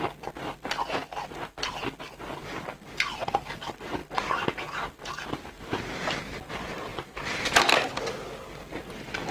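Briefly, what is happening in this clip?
Close-miked chewing of crumbly white ice: a dense, continuous run of crackling crunches.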